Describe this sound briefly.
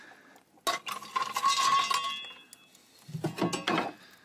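Lumps of coal clattering and clinking into the firebox of a small vertical steam boiler as the fire is stoked on top of burning wood. It comes in several bursts of clatter.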